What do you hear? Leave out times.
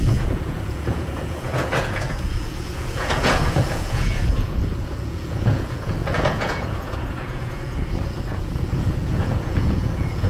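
Kobelco SK250 long-reach excavator's diesel engine running with a steady low rumble while the machine works.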